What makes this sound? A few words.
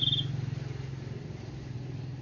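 songbird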